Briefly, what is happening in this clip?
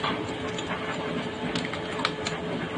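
Aluminium foil crinkling several times as it is handled over a roasting turkey, over a steady mechanical hum.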